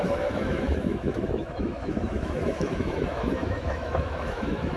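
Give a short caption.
Heavy diesel earthmoving machinery working.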